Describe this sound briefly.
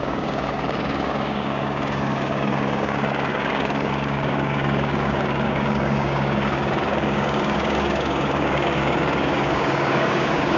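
Fire brigade helicopter's rotor and engine running steadily close by as it comes in to land.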